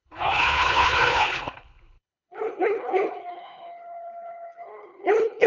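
An elephant trumpets once, loud, rising then falling in pitch. Then a dog howls on a long steady note and breaks into a few short barks near the end.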